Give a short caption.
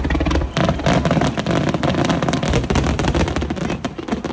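Aerial firework shells bursting in a rapid barrage.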